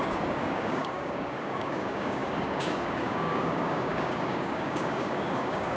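City street ambience: steady traffic noise with people talking nearby.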